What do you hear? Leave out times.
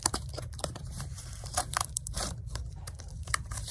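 Hands poking, squeezing and stretching slime, giving many irregular sticky clicks and small crackling pops.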